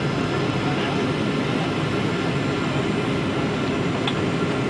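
Steady, deep drone of a Boeing 737's jet engines and the air rushing past, heard inside the passenger cabin during the descent to land.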